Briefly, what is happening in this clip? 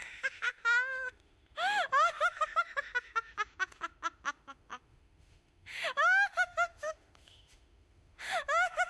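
A person laughing hard in four high-pitched bouts, each a rapid run of 'ha' pulses that falls in pitch.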